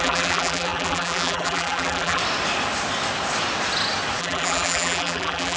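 Steady street traffic noise, an even hum of passing vehicles with no single event standing out.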